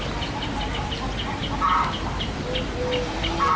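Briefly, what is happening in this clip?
Birds calling.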